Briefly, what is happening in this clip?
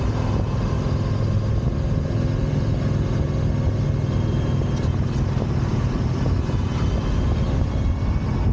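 Steady wind and road rumble on a moving motorcycle, with faint whining tones that drift slowly up and down.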